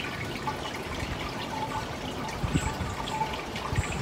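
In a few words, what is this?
hummingbird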